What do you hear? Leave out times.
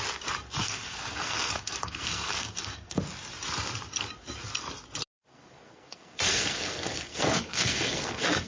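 Hands pressing slime. First a crumbly, grainy slime gives a dense run of crackles.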